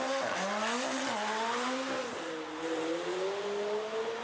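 Supercar engine revving hard at the start of a hill run. Its pitch climbs and falls back sharply three times, then rises slowly and steadily, with tyre squeal as the rear wheels spin up tyre smoke.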